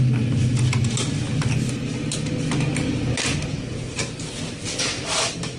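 Scattered sharp clicks and taps of hands working on a desktop PC's parts, closing the processor socket's metal retention plate and lever and handling the case, with the loudest click about three and a half seconds in. A low steady hum runs underneath.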